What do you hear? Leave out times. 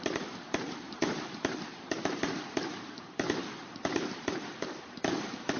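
Fireworks going off in quick succession.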